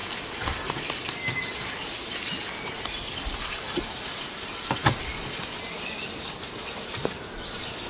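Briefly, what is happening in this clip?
Birds chirping in the background.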